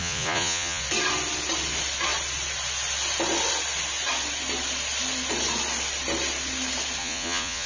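Chopped onion, tomato and green chilli sizzling in hot oil in a nonstick kadhai as they are sautéed, with the spatula scraping and tapping on the pan every half second or so.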